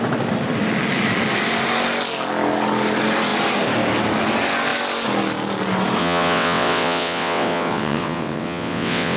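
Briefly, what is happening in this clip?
A field of IMCA Hobby Stock race cars running laps on a dirt oval, their engines rising and falling in pitch as cars come past and fade away.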